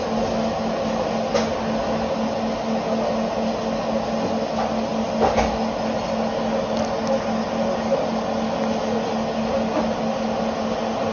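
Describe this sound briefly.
Vancouver SkyTrain car standing still in a tunnel: a steady hum with a low tone and a higher tone over a constant hiss, and a few faint clicks.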